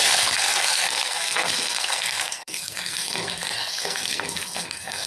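Shallots sizzling as they are tipped into hot oil in a kadai: a loud frying hiss, strongest at first and slowly easing, while a steel spatula stirs and scrapes them against the pan.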